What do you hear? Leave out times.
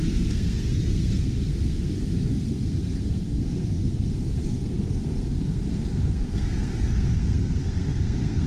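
Ocean surf breaking and foam washing up a sandy beach.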